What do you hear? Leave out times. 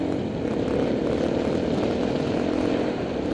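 Motorcycle engine running at a steady cruise, heard from the bike itself, fading in and growing louder.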